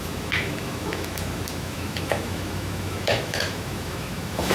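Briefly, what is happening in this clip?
Wii Nunchuk controller's buttons and thumbstick being pressed and worked in the hand: a dozen or so sharp plastic clicks at uneven intervals.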